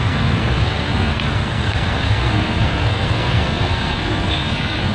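Steady outdoor rushing noise with a low rumble, with no distinct events: wind and flowing flood water.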